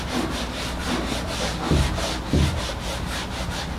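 Eraser rubbing back and forth across a whiteboard, a hissing scrub in quick strokes of about five a second, with two dull thumps about halfway through.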